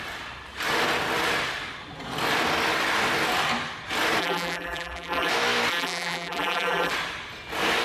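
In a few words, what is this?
plastering tool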